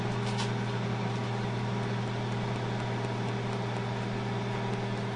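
Sunbeam microwave oven running, a steady, even electrical hum.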